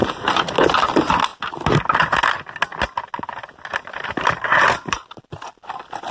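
Handling noise: a plastic toy blaster being moved and carried, with irregular rustling, scraping and sharp clicks and knocks of plastic.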